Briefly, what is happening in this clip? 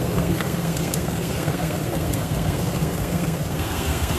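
Steady bubbling of pots boiling on an electric stovetop, with a few faint clicks.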